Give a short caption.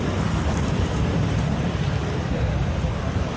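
Steady rumble of wind buffeting the microphone over outdoor street noise.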